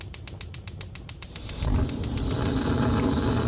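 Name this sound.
gas burner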